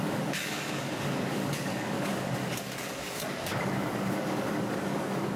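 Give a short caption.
Concrete vibrator paver running: a steady mechanical drone.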